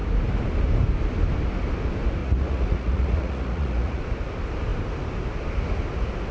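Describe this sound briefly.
Strong wind of about 25 knots buffeting the microphone in a steady low rush, with breaking surf behind it.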